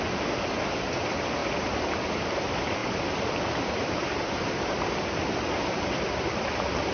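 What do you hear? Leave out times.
River water flowing steadily, an even rush of water that does not change.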